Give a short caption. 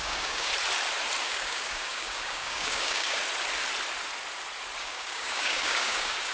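Ocean surf.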